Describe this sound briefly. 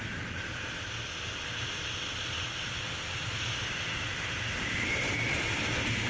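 Honda XR250 Tornado's single-cylinder four-stroke engine running as the motorcycle rides along firm beach sand.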